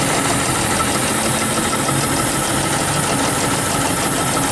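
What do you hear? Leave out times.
HighTex 71008 automatic heavy-duty pattern sewing machine running steadily at speed, stitching a programmed pattern through thick multi-ply harness webbing.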